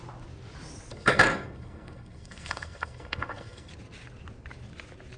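A sharp knock about one and a half seconds in, then light clicks and rustles of things being handled on a desk.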